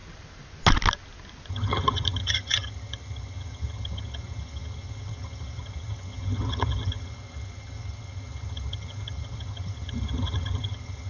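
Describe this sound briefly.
Muffled sound of an underwater camera being towed through the water on a trolling line.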